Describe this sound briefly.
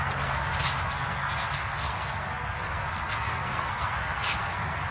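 Footsteps crunching and rustling through fallen leaves on a woodland path, irregular crisp steps over a steady low rumble of wind or handling on the phone's microphone.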